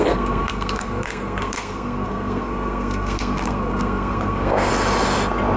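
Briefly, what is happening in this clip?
Shell of a large cooked prawn being cracked and peeled off by hand: irregular sharp clicks and crackles.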